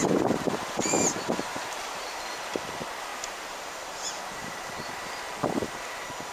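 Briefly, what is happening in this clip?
Axial SCX10 Deadbolt RC crawler climbing a steep dirt bank.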